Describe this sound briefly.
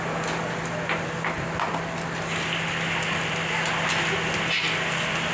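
Meat kebabs on metal skewers sizzling over a charcoal grill, a steady hiss with a low steady hum beneath.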